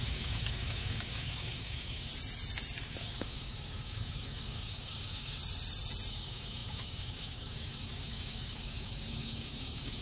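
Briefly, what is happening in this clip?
Compressed air hissing steadily through an air chuck held on the valve stem of a truck's dual rear tire, inflating the tire.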